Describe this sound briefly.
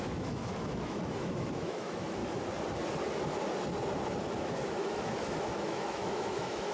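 Matterhorn Gotthard Bahn narrow-gauge electric passenger train running past close by, its wheels and running gear rumbling along the track, over the steady rush of a mountain river.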